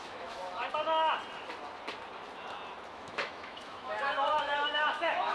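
Football players shouting short calls to each other across the pitch, once about half a second in and again in a longer run of calls over the last part, with two sharp knocks of the ball being kicked in between.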